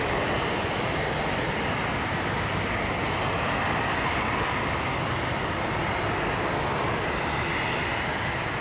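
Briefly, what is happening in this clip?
Boeing 767-300's twin jet engines running at low taxi power: a steady rumble with a thin high whine above it, swelling a little now and then.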